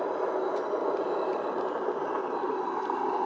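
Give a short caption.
Heljan Class 45 model locomotive's SWD DCC sound file playing Class 45 diesel engine sound through an EM1 speaker.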